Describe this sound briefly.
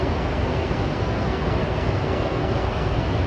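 Steady low rumbling drone of background noise with a faint steady hum in it, unchanging and without distinct events.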